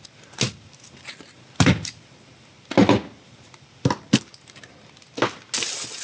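Unboxing handling sounds: packed accessories set down on a wooden desk as a series of separate knocks and clicks, then a plastic bag crinkling for about a second and a half, starting about five and a half seconds in.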